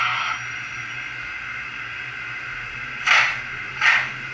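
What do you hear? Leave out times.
Sound decoder in a Hornby model of the Southern 'Lord Nelson' steam locomotive playing the standing-engine sounds of the preserved Lord Nelson through its small round speaker.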